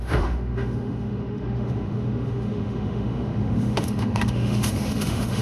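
Refrigerator-freezer humming steadily with its freezer door open, with a single click as the door is opened near the start. From about three and a half seconds in, crinkling plastic film and cardboard as an ice-cream bar is pulled out of its box.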